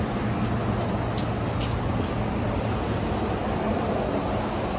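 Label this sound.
train horn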